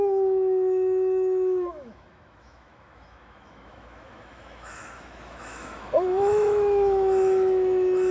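Alaskan Malamute howling in answer to a passing ambulance siren. There are two long, level howls: the first lasts about two and a half seconds and drops off at the end, and the second starts about six seconds in and sinks slowly in pitch.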